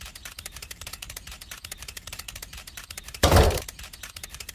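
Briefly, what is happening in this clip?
Fast, steady clicking rattle, as a small geared motor slides a cardboard model's shutter door open.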